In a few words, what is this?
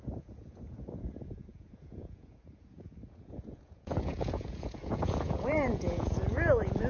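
wind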